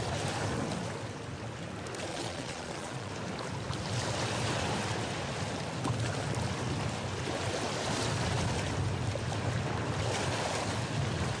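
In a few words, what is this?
waves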